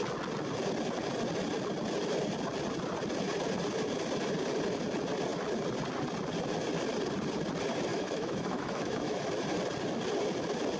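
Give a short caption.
Passenger train running at speed, heard from an open carriage window: a steady rush of wheel and rail noise mixed with wind.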